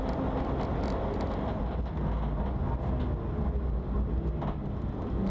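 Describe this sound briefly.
BMW 325i E90 race car's straight-six engine, heard from inside the stripped, roll-caged cabin under load on track.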